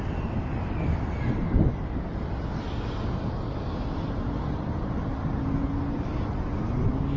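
City traffic ambience: steady road noise, with a motor vehicle passing and its engine note slowly rising over the second half. A couple of low thumps come near the start and about one and a half seconds in.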